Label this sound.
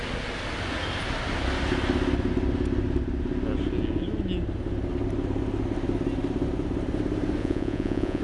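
ferry engine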